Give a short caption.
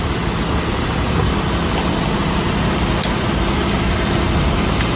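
Fire engine diesel engines running with a steady low rumble at close range.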